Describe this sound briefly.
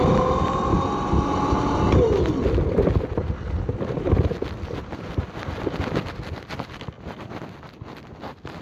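Homemade 15 kW electric bike's motor, run by a Hobbywing Platinum 200A speed controller, whining under hard acceleration.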